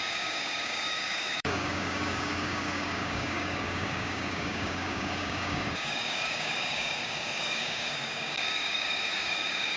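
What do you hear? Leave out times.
F-35B Lightning II fighter jets running on the ground at idle: a steady high whine made of several held tones over a rushing hiss.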